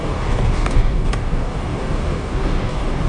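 Vehicle driving slowly over a snow-covered road, heard from inside the cabin: a steady low rumble of engine and tyres, with a couple of faint clicks about a second in.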